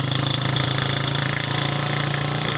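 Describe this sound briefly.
Motorcycle engine running steadily, heard from on board while riding along a dirt lane.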